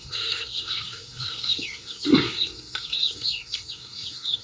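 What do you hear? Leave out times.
Chickens clucking and small birds chirping in the background, over the soft clicks and smacks of rice and fish being eaten by hand and chewed.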